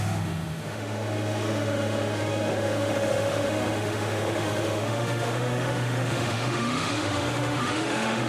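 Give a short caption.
Engines of lifted mud trucks on giant tires running steadily, with revving that rises and falls in pitch later on.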